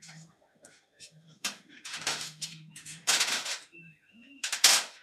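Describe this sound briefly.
Aluminium LED backlight strips being handled on a TV's sheet-metal back panel: a string of sharp metal clicks and taps.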